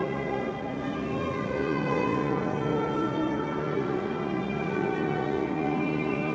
Altamura BA, Italie - a wedding ceremony
a wedding ceremony in the cathedral of Altamura